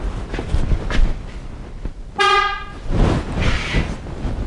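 A single Hella aftermarket trumpet horn on a Toyota RAV4 Prime gives one short honk about two seconds in. Only one of the pair is wired up, so it is a test of a single horn's tone. A few knocks come before the honk.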